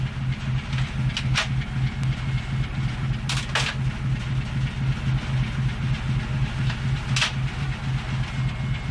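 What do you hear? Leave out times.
A trawler's engine throbbing steadily below decks, a low rhythmic pulse that never lets up, with a few sharp clicks or knocks at irregular moments.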